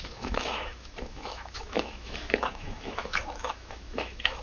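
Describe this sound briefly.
A person biting into and chewing crisp churros, with a continuous, irregular run of crunches.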